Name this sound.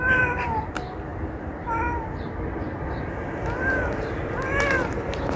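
cat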